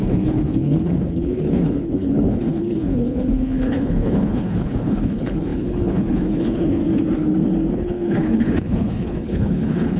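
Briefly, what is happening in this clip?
Drift kart's motor whining.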